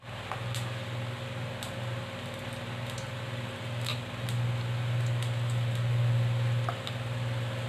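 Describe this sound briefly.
Besan pakora batter deep-frying in hot oil in a steel kadhai.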